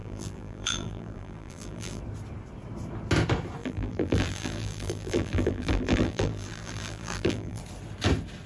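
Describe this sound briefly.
Knocks and taps of food preparation at a kitchen counter, among them a knife cutting down onto a cutting board.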